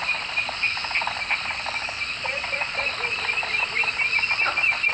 Frogs chirping, Sound of insects, Dogs barking
Zoom H2n MS+XY